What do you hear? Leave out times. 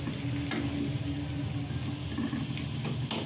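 Wingko cakes of glutinous rice and pumpkin sizzling in a greased multi-cavity wingko mould pan, with a handful of sharp clicks and scrapes from a fork turning the cakes.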